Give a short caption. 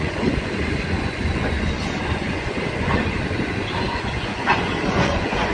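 Freight train of coal hopper wagons rolling past close by: steady wheel and rail rumble with clickety-clack over the rail joints.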